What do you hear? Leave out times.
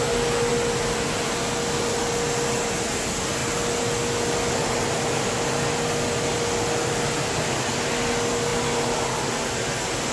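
Empire DCM-200A dust collector's fan running steadily on the blast cabinet: a constant rush of air with a steady mid-pitched hum in it.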